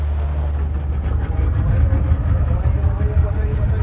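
A small boat's motor running steadily, a low rumble mixed with wind and water noise, with faint voices underneath.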